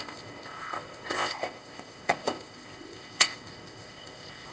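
A steel spoon stirring chicken and masala in a hammered metal kadai, scraping the pan, with a few clinks against the metal. The sharpest clink comes about three and a half seconds in. A faint sizzle of the frying mix runs underneath.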